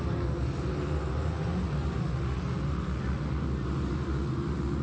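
Many small youth race ATV engines running together at the start line, a dense, steady drone with no single engine standing out.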